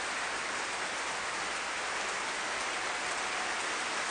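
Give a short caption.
A concert hall audience applauding.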